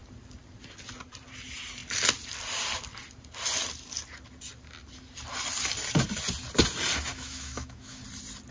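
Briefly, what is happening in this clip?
Paper handling.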